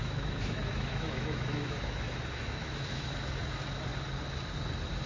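Steady outdoor background noise of a gathering: indistinct voices over a low, engine-like hum, with a thin steady high whine above.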